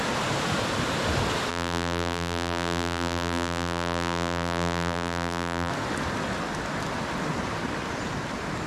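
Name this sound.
floodwater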